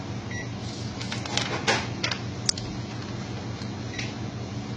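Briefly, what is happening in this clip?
Steady low hum of a Ricoh MP171/201 office copier running, with a few short clicks over it.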